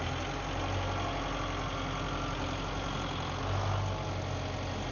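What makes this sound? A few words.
tractor engine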